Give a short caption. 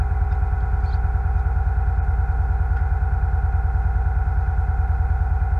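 Seine boat's engine running steadily underway: an even, fast-pulsing low drone with a steady whine above it.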